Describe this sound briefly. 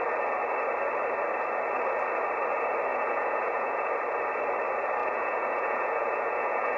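Soft66RTL2 software-defined radio tuned to the 20-meter amateur band in upper sideband, giving out steady shortwave static: an even hiss with its highs cut off by the receiver's sideband filter, and no station audible on the frequency.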